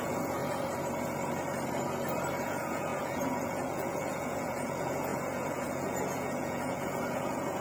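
Diesel engines of a JCB 3DX backhoe loader and a John Deere 50 HP tractor running steadily, an even engine hum.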